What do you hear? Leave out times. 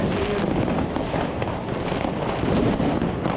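Many fireworks and firecrackers going off at once: a dense, continuous crackle of irregular bangs and pops, with no pause.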